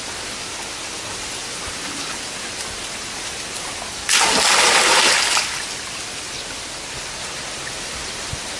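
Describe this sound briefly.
Steady outdoor rushing noise like running water.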